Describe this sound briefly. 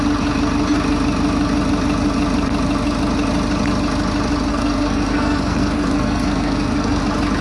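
Farmtrac 6060 tractor's diesel engine idling steadily, with the trolley's tipper raised.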